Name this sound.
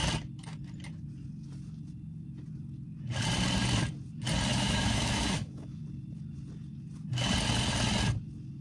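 sewing machine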